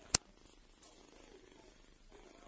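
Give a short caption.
A kitten purring quietly and steadily.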